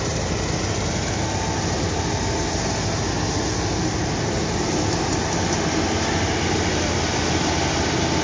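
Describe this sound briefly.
Claas Lexion 770 Terra Trac combine harvester working through standing wheat, a steady heavy engine and threshing drone.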